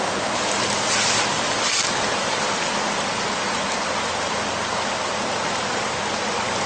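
Steady rushing of flowing river water, with two short hissy bursts about one and a half seconds in.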